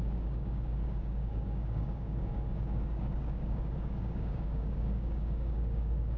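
Loud, steady drone of a truck driving at highway speed, heard from inside the cab: engine, tyre and wind noise, deepest in the bass, with a faint steady hum running through it.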